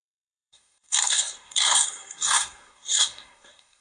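Crunching bites and chewing of crispy fried salted fish: four loud crunches, about one every 0.7 seconds, starting about a second in.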